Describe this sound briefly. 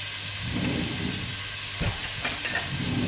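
Diced onion sizzling as it sautés in oil in a stainless steel pot, a steady frying hiss.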